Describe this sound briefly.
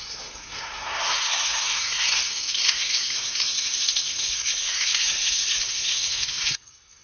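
Water from a garden hose gushing through a motorcycle engine's cooling passages and splashing off the engine and onto a tiled floor, flushing out the radiator system until the water runs clean.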